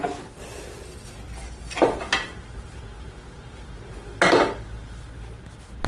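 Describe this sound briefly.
Electric scroll saw running and cutting through a wooden block.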